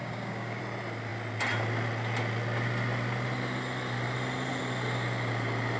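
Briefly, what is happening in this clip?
Case 770EX backhoe loader's diesel engine running steadily as the loader works soil with its front bucket.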